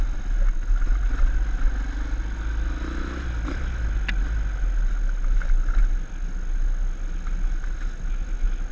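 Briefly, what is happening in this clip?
Small motorcycle engine running as the bike rides along a rough dirt trail, the engine note rising and easing a little with the throttle, over a heavy low rumble.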